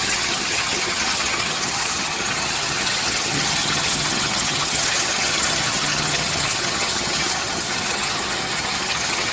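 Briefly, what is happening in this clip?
Marinated chicken dakgalbi sizzling in a frying pan.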